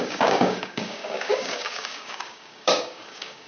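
Thick cardboard box being handled and opened: a cluster of knocks and scrapes, then soft rustling, with a sharp knock about two and a half seconds in and another near the end.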